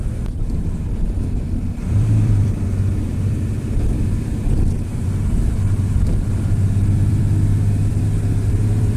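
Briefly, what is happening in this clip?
Marcopolo Senior Midi bus's diesel engine and road noise heard from inside the passenger cabin while the bus is under way.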